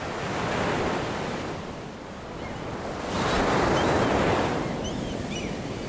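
Ocean surf washing in as a steady hiss that swells twice, most strongly about three seconds in. A few faint high chirps come near the end.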